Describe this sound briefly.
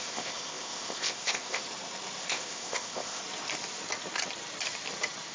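Schoenner 107/14s toy steam engine ticking over slowly on one burner.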